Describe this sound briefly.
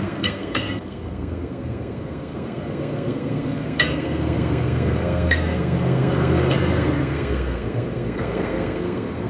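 A metal fork and spoon clink against a plate a few times while eating noodles.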